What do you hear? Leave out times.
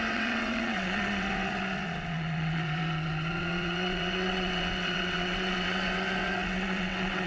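Honda CB1000R's inline-four engine running under way on the open road, its note mostly steady.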